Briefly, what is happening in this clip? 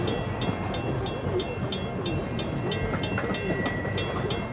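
Passenger coaches rumbling past a grade crossing while the crossing warning bell rings rapidly and evenly.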